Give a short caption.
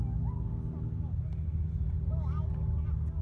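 Skateboard wheels rolling on concrete, a steady low rumble.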